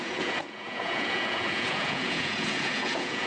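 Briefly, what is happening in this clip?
TGV Duplex double-deck high-speed train rolling past on the platform track: a steady rolling rumble with a thin high tone running through it and irregular clicks of wheels over rail joints.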